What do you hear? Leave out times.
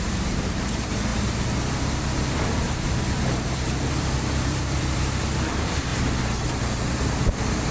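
Diesel engines of concrete pump and mixer trucks running steadily during a concrete pour.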